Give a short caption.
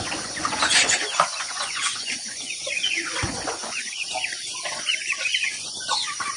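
Chickens clucking faintly, amid scattered small clicks and taps.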